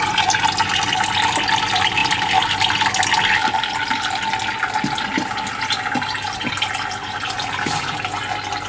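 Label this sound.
water tap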